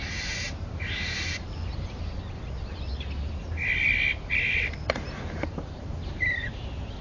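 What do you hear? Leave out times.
A bird calling.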